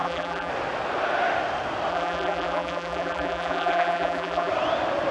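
Football stadium crowd noise: a steady hubbub of thousands of fans, with no single sound standing out.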